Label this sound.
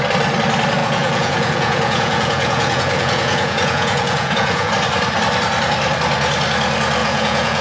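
motorcycle engine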